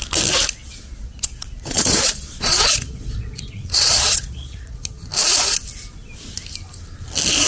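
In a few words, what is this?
chain file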